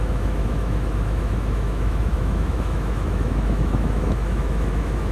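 River ferry's engine running steadily under way, a constant low rumble.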